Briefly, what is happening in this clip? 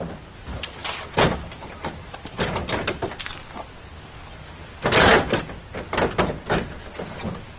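Toyota Tundra's plastic front grille being unclipped and pulled off by hand: scattered clicks, knocks and rattles, with sharp snaps as its retaining clips let go.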